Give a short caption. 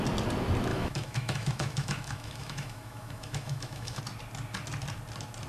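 Typing on a laptop keyboard: irregular, quick key clicks.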